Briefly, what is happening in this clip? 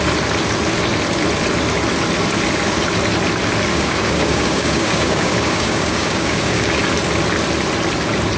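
Steady hissing, watery kitchen noise, as from wok cooking or water running.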